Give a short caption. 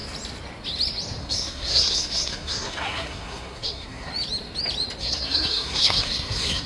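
Birds chirping.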